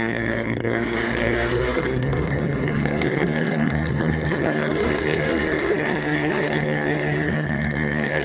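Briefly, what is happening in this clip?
Powered paraglider's engine and propeller running steadily in flight.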